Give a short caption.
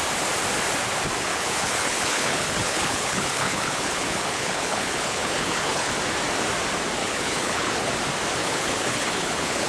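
Heavy ocean surf breaking and washing among shoreline rocks.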